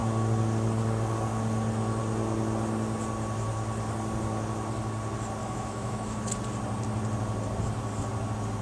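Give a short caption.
Steady low mechanical hum of running machinery: an unchanging drone with a thin higher tone above it.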